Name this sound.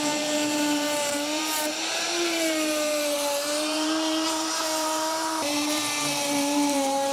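orbital sander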